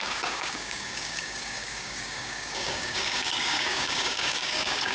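Coconut milk sloshing as a wooden spatula stirs it in a pot, starting about three seconds in. A few light clicks just before that, at the start.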